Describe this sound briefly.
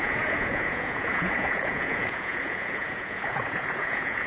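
Whitewater rapids at very high flow rushing steadily around a kayak.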